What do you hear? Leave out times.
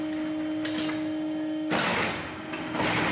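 Welger SB 3000 baler running.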